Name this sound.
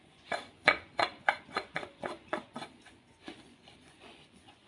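oil filter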